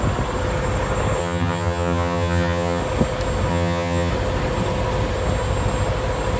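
Steady low drone of idling diesel truck engines, with a faint steady whine over it.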